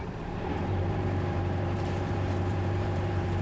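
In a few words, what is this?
boat engine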